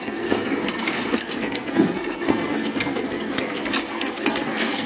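Half-bag mini tilting-drum concrete mixer with a 2 HP single-phase electric motor, running steadily with its drum turning, while a pan of mix is tipped into the drum about three and a half seconds in.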